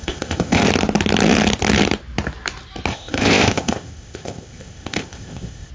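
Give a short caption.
Handling noise: a hand rustling and rubbing as it moves a small plastic lotion tube close to the phone.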